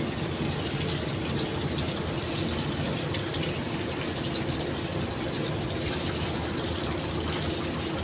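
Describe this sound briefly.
Tap water running steadily and splashing as a whole pompano is rinsed by hand under the stream, the water falling into a metal colander in a stainless steel sink.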